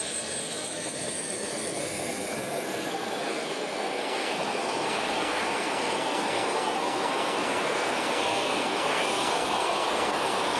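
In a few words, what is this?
jet turbine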